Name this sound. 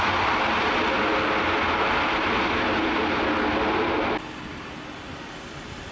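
jet airliner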